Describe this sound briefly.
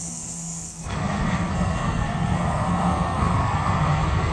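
Jet airliner's engines on its landing roll, a steady hiss with a faint low hum.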